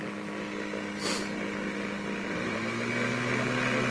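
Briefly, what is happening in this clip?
Thruster TST microlight's Rotax 503 two-stroke twin engine and propeller running at low revs as the aircraft taxis.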